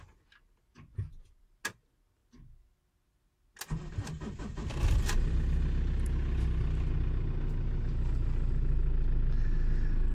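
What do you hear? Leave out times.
Optare Alero minibus's diesel engine being started: a few scattered clicks and knocks.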